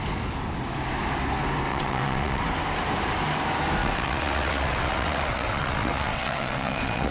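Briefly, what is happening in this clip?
Caterpillar 966F wheel loader's diesel engine running steadily as the loader drives and manoeuvres, with a deep, even engine hum.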